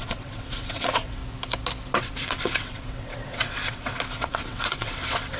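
Paper banknotes and cash envelopes being handled on a table: irregular light clicks and rustles, with two sharper snaps about a second and one and a half seconds in.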